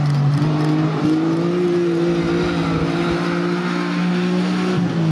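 Mitsubishi Triton rally ute's engine held at high, steady revs as it powers along a gravel stage, over a hiss of tyres on loose gravel. Near the end the revs drop sharply and settle lower.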